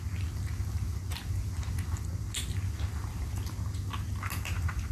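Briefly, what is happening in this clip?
Several kittens chewing dry kibble, a steady run of small, irregular crunches as they eat from one bowl. A low steady hum lies underneath.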